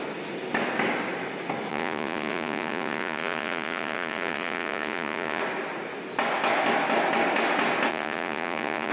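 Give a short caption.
Anyang 55 lb self-contained air power hammer striking a hot 1.5-inch square steel bar between flat dies in a rapid, steady run of blows, drawing the bar down to a taper.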